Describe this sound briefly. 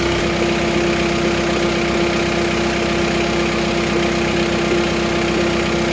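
Diesel engine of a John Deere compact utility tractor idling steadily, with an even, unchanging hum.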